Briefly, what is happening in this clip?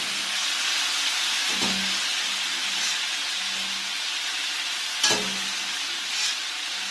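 Wet, just-boiled rigatoni dropped into a pan of hot rendered guanciale fat.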